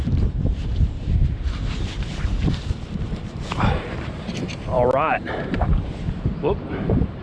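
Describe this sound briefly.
Wind buffeting the microphone, with scattered knocks from handling fishing tackle at a truck tailgate.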